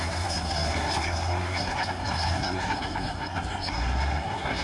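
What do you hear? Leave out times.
Diesel engines of heavy earthmoving machinery running steadily, a deep rumble that swells and eases several times.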